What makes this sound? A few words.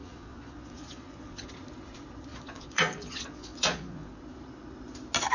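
spoon and pot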